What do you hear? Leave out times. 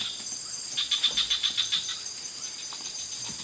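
Night-time rainforest insect chorus: a steady high-pitched buzz.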